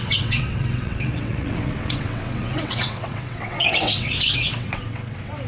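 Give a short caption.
Caged lovebirds chattering and chirping in shrill, rapid runs.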